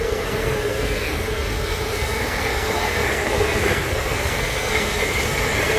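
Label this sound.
freight train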